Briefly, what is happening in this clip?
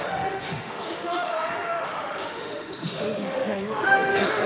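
A basketball bouncing repeatedly on a hardwood gym floor during live play, with players and spectators calling out.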